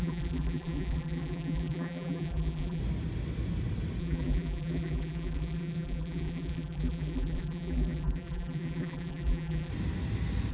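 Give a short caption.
Steady low rumble of an Airbus A320-200's engines and rushing air, heard inside the passenger cabin during the approach, with a few faint steady hums above it.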